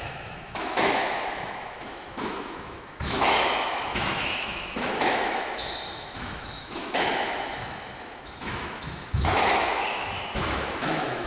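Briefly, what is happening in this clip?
A squash rally.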